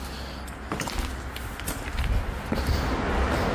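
Footsteps over loose rock rubble, stones shifting and clicking underfoot, with one sharper knock of rock on rock near two and a half seconds in.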